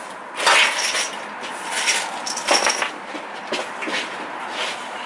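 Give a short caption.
Cardboard packaging rustling and scraping as a Masterforce 26x19 perforated steel tabletop is lifted out of its box, with repeated light metallic knocks and clatters of the plate against the box and the bench beneath.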